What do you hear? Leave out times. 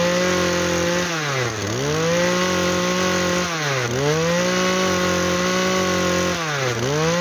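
Makita MEM2300U 23cc brush cutter engine running just after a pull start.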